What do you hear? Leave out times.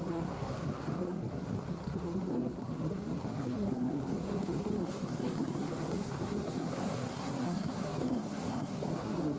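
Old Mercedes-Benz truck's diesel engine pulling hard uphill under load while towing a Scania truck, mixed with road and wind noise.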